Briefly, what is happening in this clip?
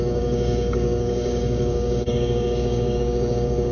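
Electric potter's wheel running with a steady motor hum.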